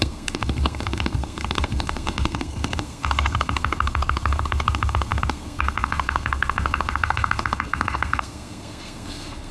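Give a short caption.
Typing on a NovelKeys NK65 65% custom mechanical keyboard with lubed Gateron Milky Yellow linear switches and PBT keycaps, as a keyboard sound test.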